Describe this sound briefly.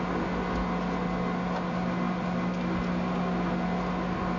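Mill spindle motor running steadily with an even hum while drilling holes in small steel parts with a body drill; a high hiss comes and goes above it.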